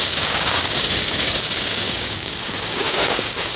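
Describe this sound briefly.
Small wood-and-charcoal fire crackling and hissing, with irregular rustling and handling noises coming and going.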